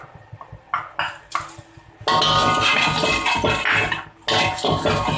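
A spoon clicks and scrapes against a porcelain saucer in a few short taps. From about two seconds in, a wooden spatula scrapes and stirs spices around an aluminium wok, with a few sharp knocks among the scraping.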